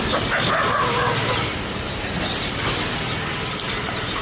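Stray dogs barking, a few short barks in the first second and a half, over steady outdoor background noise.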